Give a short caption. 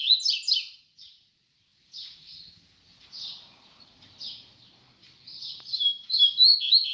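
Male double-collared seedeater (coleiro) singing.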